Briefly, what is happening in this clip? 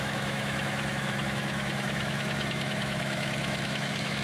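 John Deere 1010 tractor's four-cylinder engine running steadily under load as it pulls a plow through dry ground.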